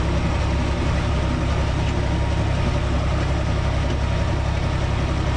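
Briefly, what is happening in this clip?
UTB Universal 445 DT tractor's four-cylinder diesel engine running loud and steady, heard from the driver's seat.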